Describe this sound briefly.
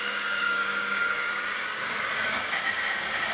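Skil handheld belt sander running while sanding a wooden seat, its high motor whine wavering slightly in pitch.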